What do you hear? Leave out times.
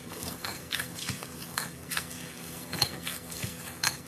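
Soft zucchini dough kneaded by a gloved hand in a glass bowl: quiet squishing with frequent light clicks and knocks from the bowl.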